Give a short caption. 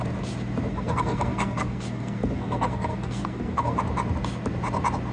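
A coin scratching the coating off a paper scratch-off lottery ticket in many short, quick strokes.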